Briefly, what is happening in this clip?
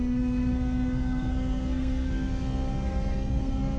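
Honda H22A 2.2-litre four-cylinder engine of a Honda Accord under hard acceleration at high revs.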